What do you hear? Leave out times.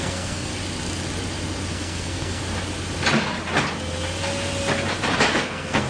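Sumitomo SH200 hydraulic excavator's diesel engine running steadily while its bucket scrapes and breaks up worn asphalt, with repeated knocks and scraping of broken pavement and a few short squeals.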